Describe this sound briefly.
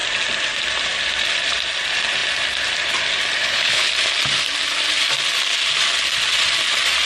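Fried onion, garlic and chopped cilantro sizzling in hot avocado oil in a pot while a wooden spoon stirs them.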